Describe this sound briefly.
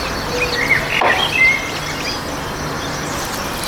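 Large knife cutting raw chicken breast on a wooden cutting board: irregular sharp knocks as the blade hits the board. Birds chirp now and then in the background.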